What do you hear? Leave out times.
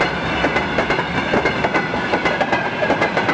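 Freight train wagons, tank cars among them, rushing past at speed close by: a steady rush of wheels on rail broken by quick, regular clacks as the wheels cross the rail joints, with a steady high ringing running over it.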